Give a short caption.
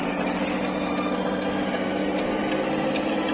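Small electric motors whining steadily, their pitch drifting slowly up and down.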